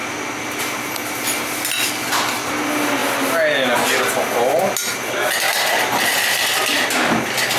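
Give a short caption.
Metal spoon clinking and scraping against a stainless steel saucepan as soup is spooned and tipped out into a bowl, with several sharp metallic knocks.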